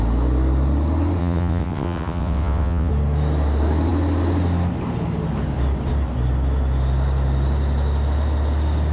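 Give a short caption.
Diesel semi truck running down the road, heard from inside the cab, its engine pitch stepping up and down as the speed changes.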